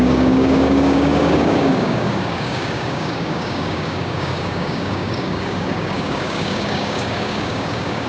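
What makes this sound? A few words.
car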